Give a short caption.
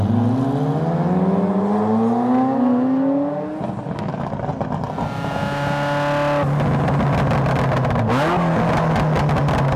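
Ferrari F40's twin-turbo V8 driven hard on track. The revs climb repeatedly and drop back sharply at each gear change.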